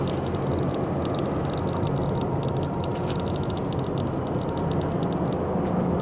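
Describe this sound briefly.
Car engine and tyre noise heard from inside the cabin while driving.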